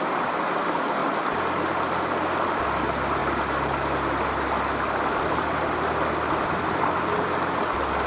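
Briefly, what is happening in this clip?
A shallow river running over rocks, a steady rush of flowing water.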